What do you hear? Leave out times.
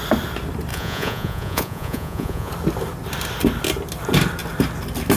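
Scattered light plastic clicks, knocks and rubbing as a fuel pump module is worked down into a UTV's plastic fuel tank opening by hand.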